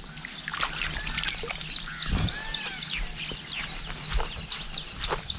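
Birds calling: a few arching whistled calls, then from about midway a quick run of short high chirps. Scattered knocks and rustles come from someone moving on grass close to the microphone.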